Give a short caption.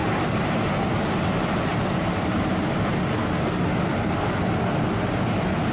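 Steady rushing noise with a faint underlying hum, unchanging throughout: wind and machinery noise on the open deck of a moving cruise ship.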